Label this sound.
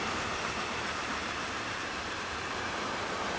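freight train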